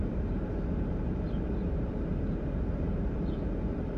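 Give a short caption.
A vehicle engine idling, heard from inside its cab as a steady low drone with a constant hum, and a few faint ticks here and there.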